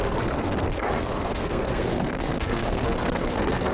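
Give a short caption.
Loud, steady rush of a waterfall about 120 m high, heard from inside its spray: falling water and water streaming over rocks, with the spray-driven wind buffeting the microphone.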